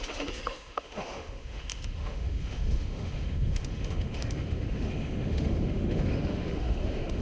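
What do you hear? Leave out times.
Wind rushing over a helmet-mounted camera's microphone, with mountain bike tyres rumbling over dry, rutted dirt on a fast descent and occasional clicks and rattles from the bike.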